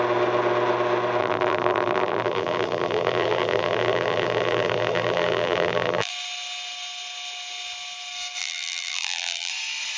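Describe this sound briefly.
Milling machine spindle running as a large rotary cutter bores into an aluminium plate: a steady mechanical whir with high, even tones.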